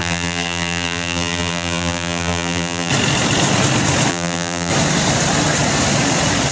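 Panesar TMC-800 tractor-driven mini combine harvester running as it harvests. A dense, even machine noise from the tractor engine and the belt-driven threshing unit, with a steady low engine hum underneath.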